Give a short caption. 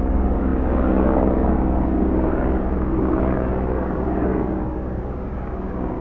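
Helicopter rotor and engine running steadily.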